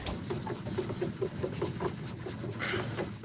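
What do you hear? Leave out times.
Microfibre cloth rubbed by hand over a Corvette C5's transparent targa roof panel in quick, even strokes, with a few light clicks later on: a final hand polish of the panel.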